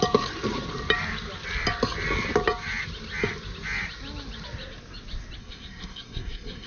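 A metal ladle clinks and scrapes against an aluminium cooking pot as frying food is stirred. In the background there is a run of short, honk-like bird calls, then a fast ticking chatter of birds.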